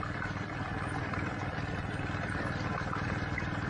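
A motor vehicle's engine running steadily as it travels along a dirt track, a low, even rumble.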